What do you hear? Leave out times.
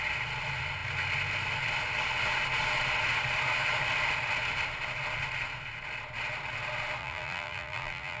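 Mercedes-Benz C250 Coupe on the move.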